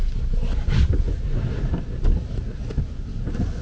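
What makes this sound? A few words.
clothing rustle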